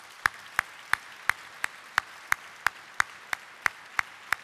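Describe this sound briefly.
Audience applauding.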